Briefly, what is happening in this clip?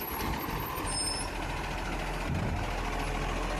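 Iveco side-loader garbage truck running, its automated hydraulic arm working to grab and lift a wheelie bin.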